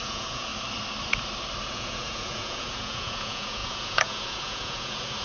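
Steady rush of air from the heaters and fans of a bed bug heat treatment blowing hot air into the room, with two short clicks, one about a second in and one about four seconds in.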